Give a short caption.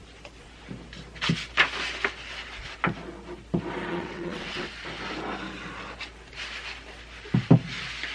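Sheets of printer paper rustling and sliding as they are lifted and laid over one another.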